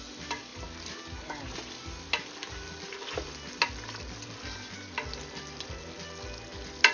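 Wooden spoon stirring chicken pieces that sizzle in their juices in a stainless steel pot, with the spoon knocking against the pot about seven times, loudest near the end.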